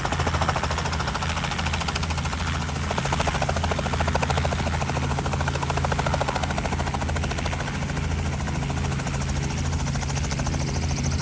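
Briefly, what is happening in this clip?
Light Robinson helicopter running.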